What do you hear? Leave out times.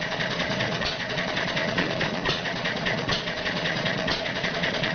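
Home-built single-valve engine running steadily on the bench, a continuous mechanical clatter with sharp clicks recurring throughout. Its spark-saver ignition has it firing on nearly every ignition.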